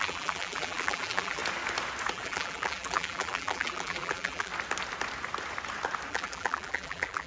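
Audience applauding: many hands clapping together, gradually dying down toward the end.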